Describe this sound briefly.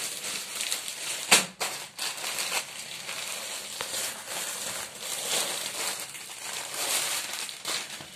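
Crinkling of clear plastic wrapping and rustling of saree cloth as folded sarees are handled and unfolded.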